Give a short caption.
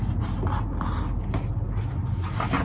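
Paper pages of a hardcover picture book rustling and scraping softly as they are turned, in a series of short strokes.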